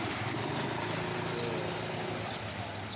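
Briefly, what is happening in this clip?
Motor scooter engines running at low speed as scooters ride slowly through floodwater, getting louder as one passes, with people's voices in the background.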